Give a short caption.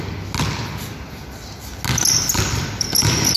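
Basketball dribbled on an indoor court floor.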